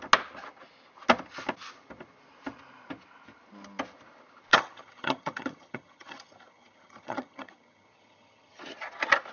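Plastic tail light housing being worked loose and pulled out of the car's rear body panel: a string of sharp clicks and knocks at irregular intervals, the loudest near the end.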